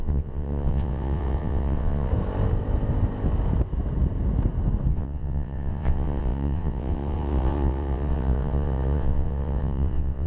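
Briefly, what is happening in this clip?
Wind buffeting the microphone on a moving Honda Zoomer X scooter, with the small engine running underneath.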